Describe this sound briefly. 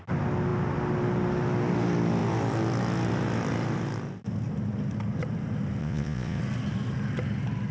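Motor vehicle engines and road traffic noise, a steady din with a low engine hum, broken into several separate stretches by abrupt cuts.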